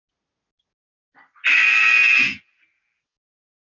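Workout interval timer buzzer sounding once, about one and a half seconds in: a steady buzzing tone for about a second that cuts off abruptly. It signals the end of the counted-down interval and the start of the next.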